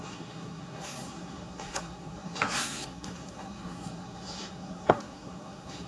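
Paper pages of a large book being handled and turned: soft rustles, with the loudest swish of a page turning about two and a half seconds in. A single sharp click a little after four and a half seconds in is the loudest sound, over a faint steady low hum.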